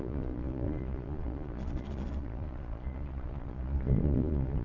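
Low, rumbling horror-film ambience with a dark droning rumble throughout, swelling about four seconds in.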